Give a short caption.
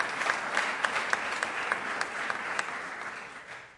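Audience applauding.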